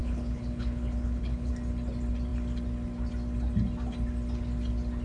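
Aquarium filter running: a steady electric hum with faint trickling and dripping of water. A single soft knock about four seconds in.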